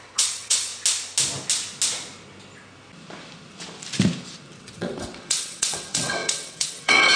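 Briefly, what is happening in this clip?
Kitchen cooking sounds.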